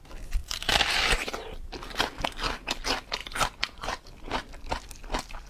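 A crisp bite into a whole raw red onion, then crunching as it is chewed. The first crunch is the longest, lasting from about half a second to one and a half seconds in, followed by many short, sharp crunches.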